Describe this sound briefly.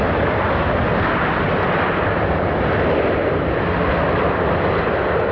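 Boeing 737-800's two CFM56-7B27 turbofan engines running at takeoff power as the airliner accelerates along the runway on its takeoff roll, a steady, loud jet noise.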